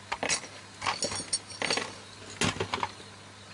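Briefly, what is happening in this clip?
Sharp metallic clicks and clinks as cutting pliers work thin glued metal frame pieces of a projector's optical block apart and the bent metal parts are handled.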